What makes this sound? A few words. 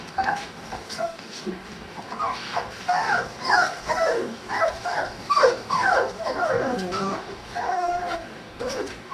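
puppy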